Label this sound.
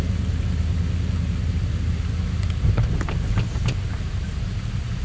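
towed trailer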